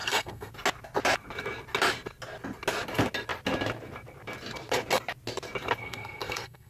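Screwdriver turning the screws of a Dell Precision T7600's CPU heatsink: an irregular string of metal clicks, clinks and scrapes, with one sharp knock about five seconds in.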